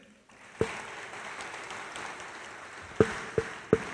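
Audience applauding, starting about half a second in and holding steady, with a few short sharper sounds standing out over it.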